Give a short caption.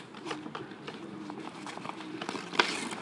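Roller hockey on asphalt: a series of sharp clacks from a hockey stick and ball.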